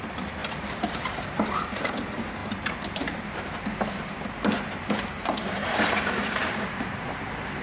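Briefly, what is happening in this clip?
Baby hedgehogs scrabbling in a clear plastic tube on a wooden floor: scattered light clicks and taps of small feet and the plastic knocking.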